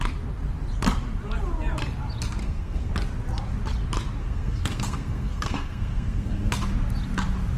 Athen, Palaio Faliro, Leof. Posidonos - beachball players
stereo beachball players at Leof. Posidonos
(Sony PCM D50, DPA4060)